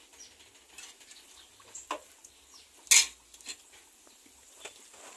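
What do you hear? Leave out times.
A handful of sharp pops and crackles over a faint hiss.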